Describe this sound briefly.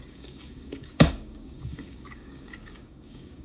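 A metal fork clinking and scraping on a ceramic plate.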